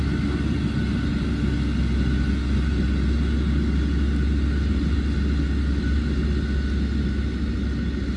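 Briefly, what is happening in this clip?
Diesel engines of a motor grader and a single-drum road roller running steadily, with a deep low hum, growing gradually quieter as the machines move off down the road.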